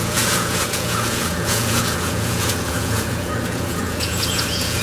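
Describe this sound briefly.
Outdoor ambience.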